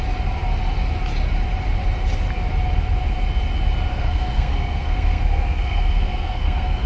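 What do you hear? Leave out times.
A boat's engine running steadily: a deep rumble with a steady mid-pitched whine above it.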